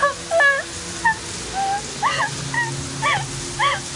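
A run of short, high-pitched whimpering cries, about two a second, each bending up and down in pitch.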